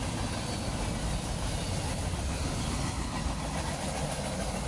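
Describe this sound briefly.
Freight cars of a long Norfolk Southern freight train rolling past close by: boxcars, tank cars and gondolas making a loud, steady noise of steel wheels running on the rails.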